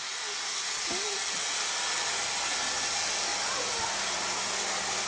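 Roomba robot vacuum running with a steady whirring hum, with a couple of brief short cries over it, about a second in and around four seconds in.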